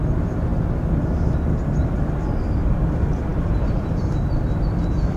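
Steady low rumble of distant harbour traffic and engines, with small birds chirping faintly in quick runs of short high chirps about two-thirds of the way through.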